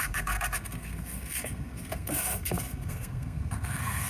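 Soft drawing and handling sounds: a Sharpie marker rubbing along grid paper and a clear plastic protractor sliding and being set down, with a few light clicks. The loudest rub comes a little after the middle.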